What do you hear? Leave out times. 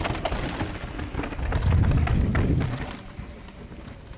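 Mountain bike rattling down a rock-strewn descent, its tyres and frame clattering over the stones.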